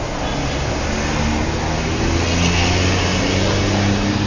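Street traffic with a bus engine running close by, its low hum setting in about a second in and growing louder toward the middle.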